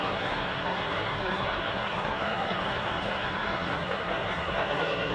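Heavy machinery engines idling steadily, with a constant low hum under a dense, even rumble.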